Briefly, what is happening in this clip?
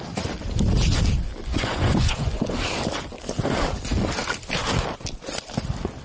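Snowshoes crunching and thudding through deep snow in quick, irregular steps on a steep descent.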